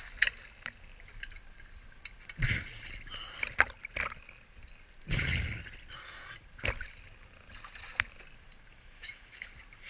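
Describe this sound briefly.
Water splashing, sloshing and gurgling against a camera as it moves between underwater and the surface.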